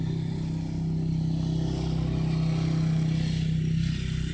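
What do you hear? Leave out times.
Motorbike engine running at a steady pitch.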